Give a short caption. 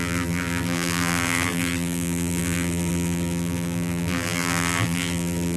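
Truck-mounted carpet-cleaning unit running with a steady drone while its upholstery hand tool sprays and vacuums across a microfiber chair. The hissing of spray and suction comes and goes with each pass of the tool.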